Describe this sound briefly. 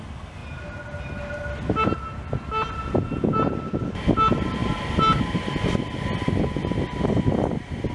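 Modern low-floor electric trams passing on street track.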